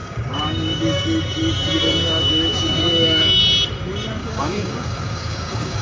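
Train brakes squealing: a steady high-pitched squeal that starts under half a second in and cuts off suddenly about three and a half seconds in, as the train slows along the platform. A steady rumble of the train's running gear lies under it.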